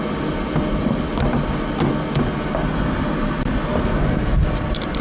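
Scattered light clicks and knocks as plastic growing trays are handled on wire shelving, over a steady background hiss.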